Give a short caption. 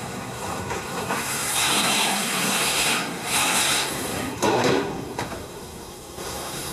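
Stick arc welding on a steel frame: the arc's irregular crackling hiss comes and goes in stretches, between clinks and scrapes of steel bar pieces being handled and set in place.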